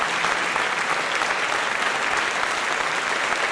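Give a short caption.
Audience applauding.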